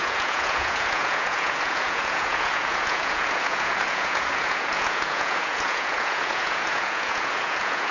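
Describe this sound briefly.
Large audience applauding steadily and at length.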